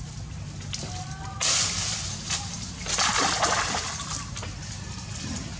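Macaques splashing in shallow muddy water as they thrash and scramble up a tree trunk. There is a sudden loud splash just under two seconds in, and a second, longer burst of splashing a little after three seconds.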